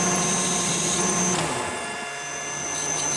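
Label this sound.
lathe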